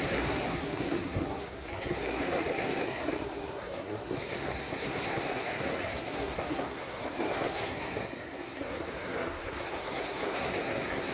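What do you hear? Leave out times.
Small sea waves breaking and washing up on a sandy beach in a steady wash of surf, with wind on the microphone.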